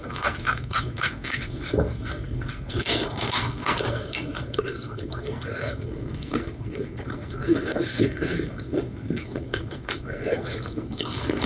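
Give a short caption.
Close-up chewing and crunching of pani puri (fuchka): crisp, hollow fried puri shells filled with green-chilli water cracking and being chewed.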